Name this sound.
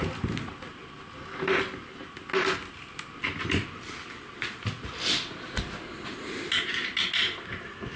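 furniture handling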